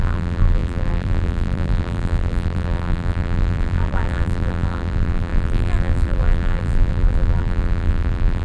in the Large collection of residential areas, traffic sound, Several women are chatting, Binaural recordings, Sony PCM D100+ Soundman OKM II